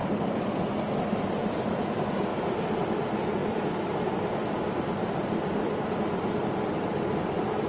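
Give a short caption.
Diesel locomotive rumbling steadily.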